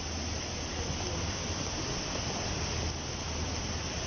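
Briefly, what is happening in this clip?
Indoor fountain running: water from a jet and a cascade splashing into its pool, a steady rushing noise with a low hum underneath.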